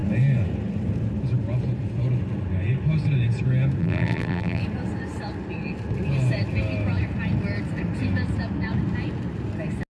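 A voice talking on the car radio inside a moving car, over a steady hiss of tyres on the wet road.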